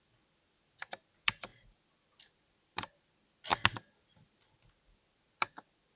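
Mechanical keyboard keys pressed one by one and in small runs: scattered sharp clacks with quiet gaps between them, the loudest run of several keystrokes about three and a half seconds in.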